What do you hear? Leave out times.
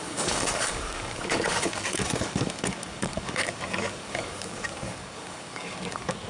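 Scattered light pattering taps and rustles, irregular in timing.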